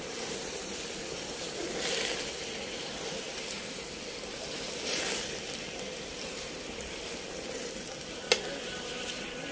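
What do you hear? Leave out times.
Leafy greens sizzling and hissing in a metal pot over a wood fire while they are stirred, with louder swells of hiss now and then.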